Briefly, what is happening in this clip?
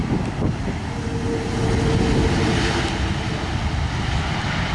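Airbus A330 twin-jet airliner rolling out just after touchdown: a steady roar of its jet engines mixed with wind rumble on the microphone.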